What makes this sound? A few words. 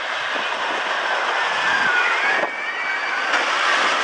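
roller coaster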